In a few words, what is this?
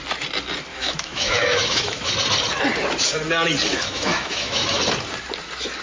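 chain hoist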